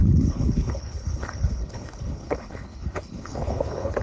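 Footsteps on a brick-paved driveway, a faint irregular tapping, after a short low rumble at the start.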